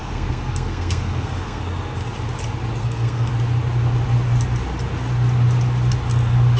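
Scattered faint clicks of a small screwdriver and metal bracket parts being handled inside an opened iPhone 7, over a steady low hum.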